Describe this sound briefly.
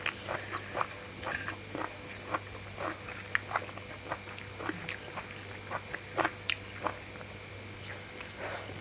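Close-up chewing and biting: a raw cucumber slice and hand-eaten rice crunched and chewed in the mouth.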